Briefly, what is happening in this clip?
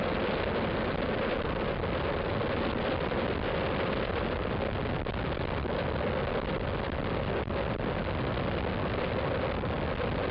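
Steady, loud wind rush buffeting the microphone of a camera mounted on a moving road bicycle, with a constant droning hum and no breaks or changes.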